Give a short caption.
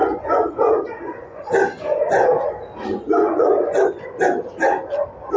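Dogs in a shelter kennel barking in rapid, irregular, overlapping bursts.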